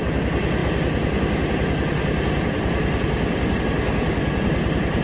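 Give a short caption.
Mobile rice mill running steadily: the engine's rapid, even pulses under a steady high whine from the milling machinery.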